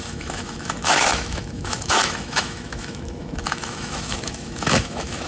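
Foam packing peanuts and plastic bubble wrap rustling and crinkling as a hand digs through a cardboard shipping box and lifts out a wrapped item, in four short bursts.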